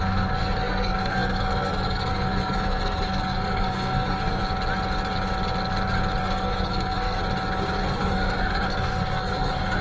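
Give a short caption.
Demolition derby truck's engine idling steadily, heard from inside the stripped-out cab.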